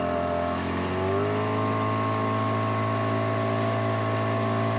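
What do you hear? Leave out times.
Hidea 15 hp outboard motor on an inflatable boat running under way.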